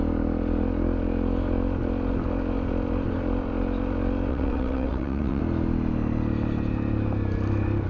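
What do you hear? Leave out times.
Honda CRF250 single-cylinder trail bike engine running under way off-road, its revs stepping up and down a few times.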